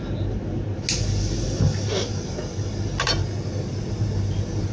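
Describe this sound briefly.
Sharp, scattered clicks and knocks of an opened smartphone and small repair tools (tweezers, a pry tool) being picked up, handled and set down on a workbench.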